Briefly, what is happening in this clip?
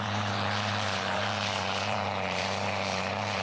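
New Holland tractor's diesel engine running flat out under heavy load as it drags a tractor-pull sled: a loud, steady drone that holds one pitch.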